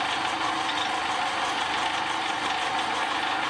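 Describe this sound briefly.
Milling machine running.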